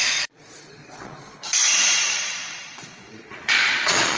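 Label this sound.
gym equipment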